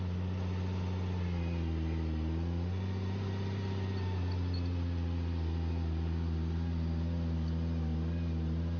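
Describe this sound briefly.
Jeep rock crawler's engine running at low revs under load as it climbs a rock ledge, its pitch dropping sharply and picking back up several times as the throttle is eased off and fed again.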